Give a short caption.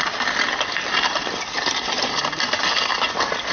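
Donkey-drawn plough scraping and rattling through dry, stony soil, a dense gritty noise full of small clicks.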